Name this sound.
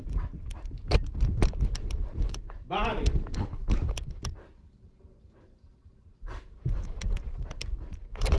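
dog running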